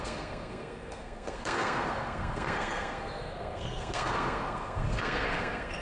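Squash ball being struck by rackets and smacking off the court walls during a rally, several sharp hits a second or two apart, each ringing on in the hall. Shoes squeak briefly on the wooden floor between the shots.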